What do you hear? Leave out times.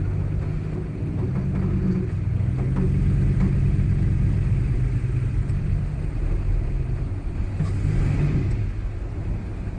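Pickup truck engine running steadily during a recovery-strap pull in soft sand.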